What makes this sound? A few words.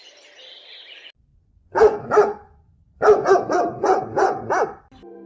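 dog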